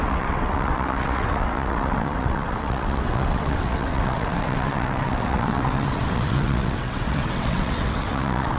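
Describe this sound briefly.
Steady rush of wind buffeting a bicycle-mounted action camera's microphone, with the low rumble of bicycle tyres rolling along a path while riding.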